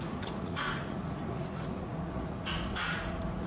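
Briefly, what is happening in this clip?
Light workshop handling noise: about half a dozen sharp clicks and small knocks of tools and fittings being moved around the engine between compression-gauge readings, over a steady low hum.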